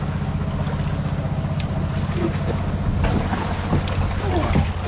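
Engine-driven water pumps running with a steady, pulsing drone, with water splashing as gloved hands grope through a shallow pool.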